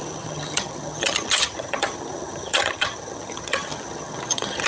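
Irregular sharp metallic clicks, about nine of them, of cartridges being loaded and a bolt-action rifle's action being handled.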